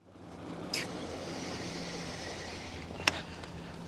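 Steady outdoor background: a low hum under a high hiss, broken by a sharp click about a second in and another near the end.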